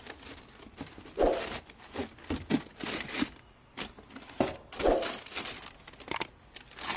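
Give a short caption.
Shoe tissue paper crinkling and a cardboard shoebox being handled, with a few sharp knocks.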